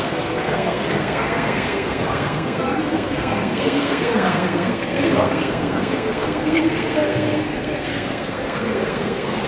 Chartres, France - The cathedral
A quiet day inside the Chartres cathedral.